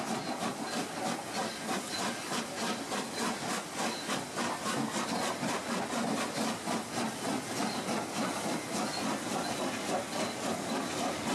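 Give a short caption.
Steam locomotive whistle sounding two long blasts with several tones at once, over a hiss of escaping steam.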